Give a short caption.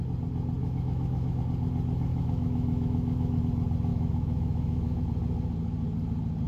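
Dually pickup truck engine started through Black Widow Angry Housewife mufflers on dual exhaust pipes.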